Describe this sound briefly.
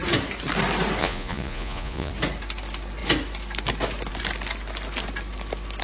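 Packaging line running: a steady low hum under many irregular clicks and crinkling.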